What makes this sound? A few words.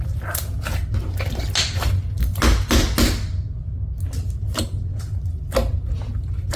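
slime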